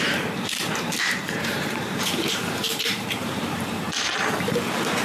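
Scattered light clicks and rustles of things being handled at a dining table: a plastic soda bottle and chopsticks being picked up and moved, with a short rustling scrape about three and a half seconds in.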